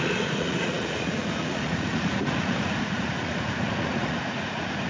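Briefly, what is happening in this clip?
Empty freight hopper cars rolling past, steel wheels clattering over the rails.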